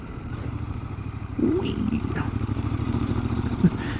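Triumph Scrambler's parallel-twin engine running on a dirt road. About one and a half seconds in, the engine note rises and holds as the throttle opens, then falls back just before the end.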